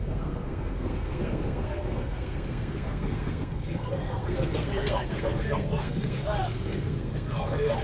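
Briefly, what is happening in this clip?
Boat under way at sea: a steady low rumble of engine and water, with wind buffeting the microphone.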